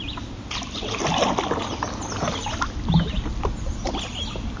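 Light water splashing and small knocks against the hull of a paddled boat, with birds chirping in the background.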